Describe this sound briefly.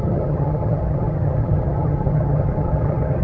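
Freight train rolling past, a steady low rumble of cars on the rails.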